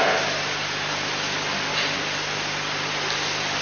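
A pause in a man's speech filled by steady hiss and a faint low hum, the background noise of an old 1980s video recording.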